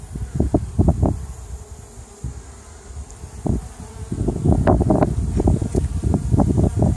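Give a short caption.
Honey bees buzzing close to the microphone at a hive's entrance feeder, mixed with bumps and rustles as the phone is moved under the feeder.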